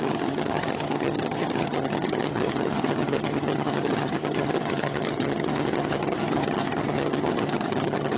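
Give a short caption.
Drag-racing car engine idling steadily at the starting line, a dense, even running sound with no launch or full-throttle run.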